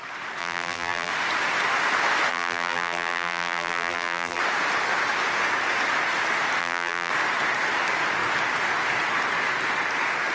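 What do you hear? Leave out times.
A large seated audience of nuns and clergy applauding.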